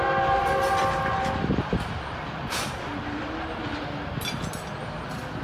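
Locomotive horn of a departing passenger train sounding one long chord of several tones, cutting off about a second in, over the rumble of the receding coaches on the track. The rumble fades, with two short low toots near the end.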